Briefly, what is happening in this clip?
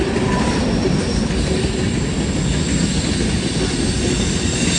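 Freight train cars rolling past: a steady rumble of steel wheels on rail, with brief higher wheel squeals now and then.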